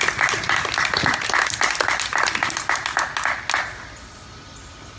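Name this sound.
applause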